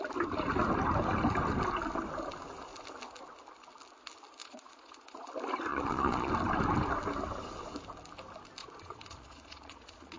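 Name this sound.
scuba bubbles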